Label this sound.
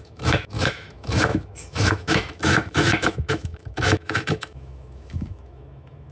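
knife and peeler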